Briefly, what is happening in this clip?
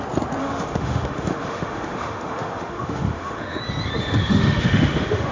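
Grey Selle Français mare cantering on a sand arena: a steady run of dull, muffled hoofbeats.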